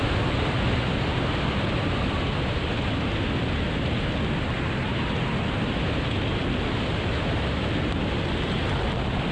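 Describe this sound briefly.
Bobsled speeding down an ice track, heard from a camera riding on the sled.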